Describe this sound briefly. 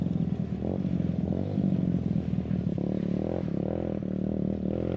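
Dirt bike engine running hard close to the microphone, revving up and down.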